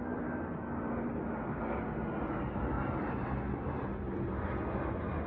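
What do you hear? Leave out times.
A twin-engine widebody jet airliner flying low overhead, its turbofan engines making a loud, steady roar.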